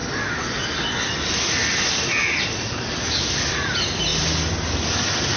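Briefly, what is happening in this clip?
Scattered bird calls, some of them harsh and caw-like, over a steady outdoor hiss.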